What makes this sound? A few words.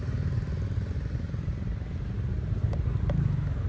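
engine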